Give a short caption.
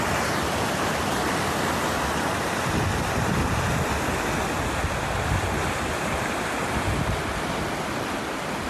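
Steady rush of white water pouring over rocks in a shallow stream cascade.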